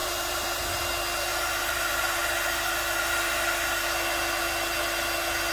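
Handheld hot-air dryer running steadily, a constant hum inside a rushing stream of air, blowing over wet airbrushed paint to dry it.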